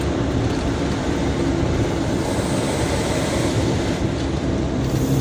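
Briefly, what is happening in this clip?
Truck engine running under way, heard from inside the cab with road noise. The engine note shifts up and down a few times as the truck drives on.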